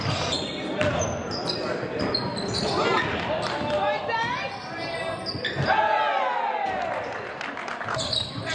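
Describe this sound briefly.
Live basketball game sound in a gymnasium: a ball dribbling and bouncing on the hardwood court among scattered players' voices and shouts, all echoing in the large hall.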